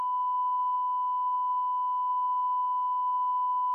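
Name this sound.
television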